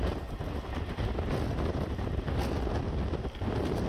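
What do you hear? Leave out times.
Express passenger train running at speed, heard from an open coach doorway: a steady loud rumble of the coaches with constant clatter of wheels on the rails, and wind buffeting the microphone.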